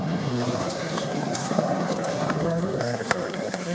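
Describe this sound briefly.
Subaru Impreza rally car's engine revving hard on a gravel stage, the pitch climbing and dropping several times through gear changes as it slides past. Sharp cracks of loose gravel thrown up by the tyres are mixed in.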